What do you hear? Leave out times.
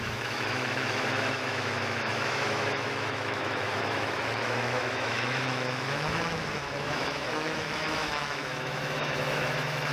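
Yuneec Typhoon G quadcopter's electric motors and propellers humming steadily close to the microphone, the pitch stepping up and down several times as the drone changes speed.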